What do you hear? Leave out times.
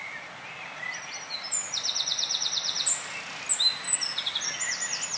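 Small birds chirping over a steady background hiss.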